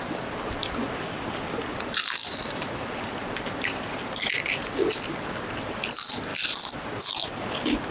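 Crisp fried food being bitten and chewed: a string of loud crunches starting about two seconds in, with small crackles between them.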